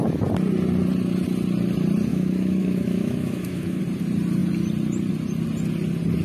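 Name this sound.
engine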